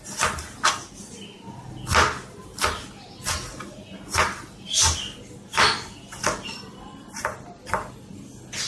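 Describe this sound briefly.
Kitchen knife chopping green bell pepper on a plastic cutting board.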